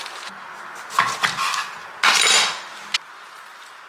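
Kitchen utensils knocking and clattering on a countertop as a knife and a handheld lime squeezer are set down. There are a few light knocks, one louder clatter about halfway, and a single sharp click near the end.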